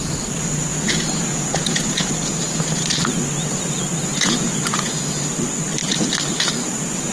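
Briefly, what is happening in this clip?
Small sharp metal clicks, about a dozen at irregular intervals, from fishing pliers working the treble hooks of a crankbait out of a piranha's mouth. A faint steady high whine runs underneath.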